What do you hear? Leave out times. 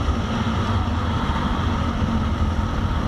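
KTM 350 SX-F motocross bike's four-stroke single-cylinder engine revving up and down again and again as it is ridden round a track, over a steady heavy rumble of wind on the action-camera microphone.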